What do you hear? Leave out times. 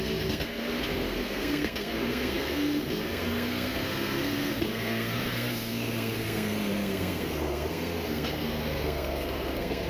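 Turbocharged 1500-horsepower Chevette drag car's engine heard from inside the cockpit, running hard, its pitch rising and dropping with throttle and gear changes.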